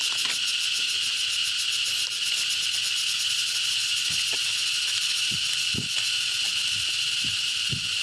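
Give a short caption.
Steady chorus of insects, a continuous high-pitched buzzing drone.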